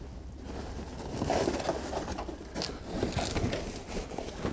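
Rummaging through a plastic bag: irregular rustling and crinkling of plastic, with small handling knocks.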